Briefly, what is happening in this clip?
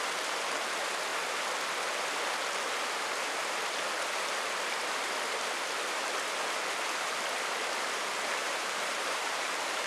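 Shallow, rocky mountain creek flowing steadily over stones: an even, unbroken rush of water.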